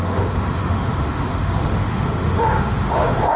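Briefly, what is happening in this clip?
A dog barking off and on: short barks in scattered clusters, a few at a time, over a low steady background rumble.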